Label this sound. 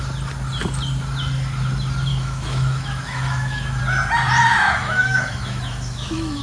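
rooster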